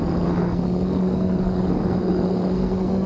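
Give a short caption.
Quadcopter's brushless motors and propellers buzzing steadily, picked up by its onboard camera.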